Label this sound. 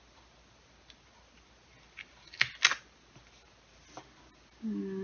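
humming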